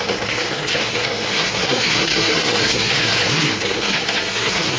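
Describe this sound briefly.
Heavy rain pouring down onto the street and pavement: a steady, dense hiss of falling water.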